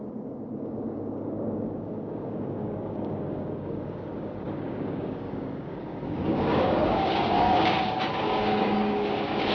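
Mack garbage truck's engine running steadily, then growing louder about six seconds in as the truck pulls forward, its pitch rising as it revs. A few short clanks or ticks come near the end.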